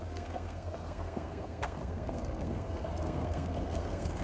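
Steady rush of seawater around a kayak, with a low rumble underneath and one sharp click about two seconds in.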